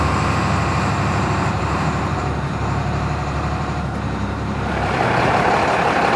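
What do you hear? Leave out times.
A school bus's diesel engine running as the bus drives up.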